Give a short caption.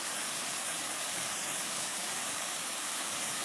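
Creek water rushing over rocks and logs in small rapids.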